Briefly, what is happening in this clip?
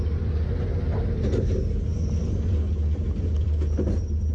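Mine train roller coaster running along its steel track, heard from on board: a loud, steady rumble of the wheels with a few short clatters.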